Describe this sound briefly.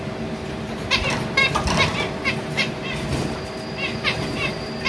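Zebra finches giving short pitched calls, repeated in little clusters.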